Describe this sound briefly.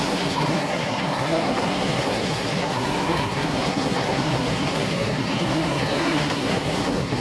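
Freight train of empty steel wagons passing close by behind a diesel locomotive.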